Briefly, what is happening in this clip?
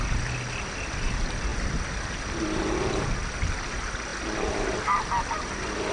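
Layered forest ambience for a fantasy game.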